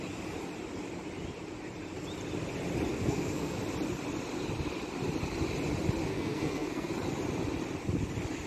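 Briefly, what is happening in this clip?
Wind buffeting the microphone outdoors.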